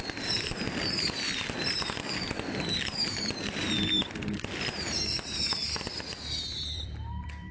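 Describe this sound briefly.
Audience applauding: a dense, steady clatter of many hands clapping.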